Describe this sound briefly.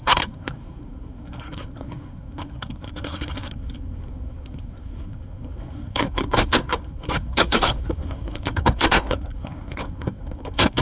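Metal clinking and clicking as heavy battery cables with ring terminals and busbar nuts and washers are handled.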